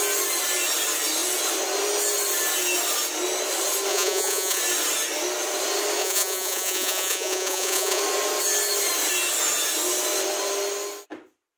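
Homemade table saw running and crosscutting a laminated chipboard panel, a steady saw noise with a wavering motor tone. It cuts off suddenly near the end.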